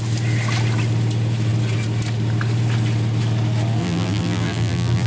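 A 4WD engine idling with a steady low hum, while a shovel scrapes and digs wet mud around a bogged tyre in scattered short scrapes and clicks.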